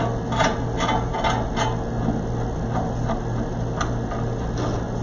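Small screwdriver unscrewing the drip tray from the back of a fridge: faint, irregular clicks, several in the first two seconds and one more about four seconds in.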